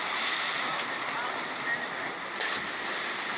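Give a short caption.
Mountain river and waterfall rushing steadily.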